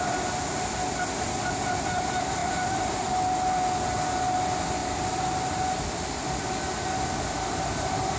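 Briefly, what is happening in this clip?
RC catamaran boat's motor running at speed across the water: a steady high whine.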